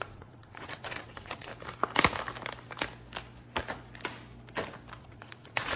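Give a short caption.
Clear plastic packaging crinkling and crackling as it is handled, in irregular bursts.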